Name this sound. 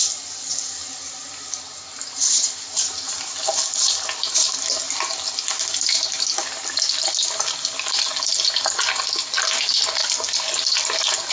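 water tap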